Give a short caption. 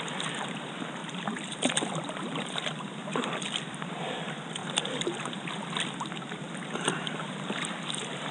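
Double-bladed kayak paddle dipping into calm water, with repeated small splashes and drips off the blades as the kayak is paddled along.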